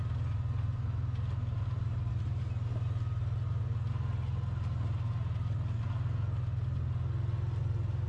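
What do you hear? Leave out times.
A vehicle's engine running steadily, heard from on board.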